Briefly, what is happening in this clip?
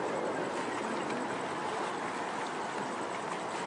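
Aerial fireworks shells exploding.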